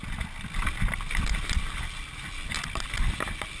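Mountain bike ridden over a rough, rutted dirt trail: the tyres rumble on the dirt, and the bike rattles and clicks sharply over the bumps, most thickly in the second half.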